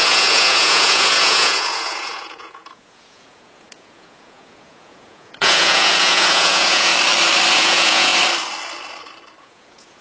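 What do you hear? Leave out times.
Electric vibrating fire alarm bell ringing loud and steady.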